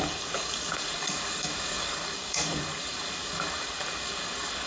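Stir-fry sizzling steadily in a hot pan, with a few sharp clicks. The loudest click comes about two and a half seconds in.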